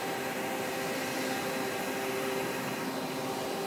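PE/PP plastic film pelletizing line running: a steady machine noise with several steady humming tones mixed in.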